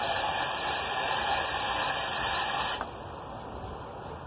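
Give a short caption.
Water from a hose spray nozzle pouring into a ceramic chicken waterer as it fills; the rushing water carries a hollow tone that rises slowly in pitch as the vessel fills.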